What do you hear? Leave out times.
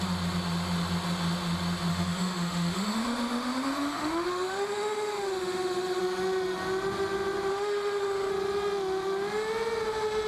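Walkera Rodeo FPV quadcopter's motors and propellers, heard from its onboard camera.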